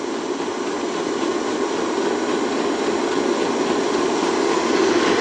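Electric stand mixer running at speed, its whisk beating egg yolks as the hot sugar syrup goes in: a loud, steady motor whir that grows slightly louder.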